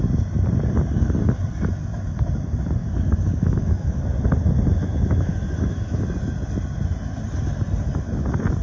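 Double-stack intermodal freight cars of a Norfolk Southern train rolling past: a steady low rumble of steel wheels on rail, broken by irregular clicks and clanks.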